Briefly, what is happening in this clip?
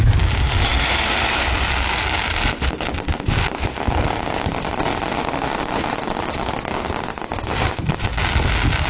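Aerial fireworks launching and bursting: a string of sharp bangs and deep booms.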